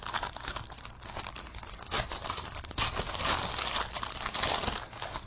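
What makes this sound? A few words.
card pack wrapper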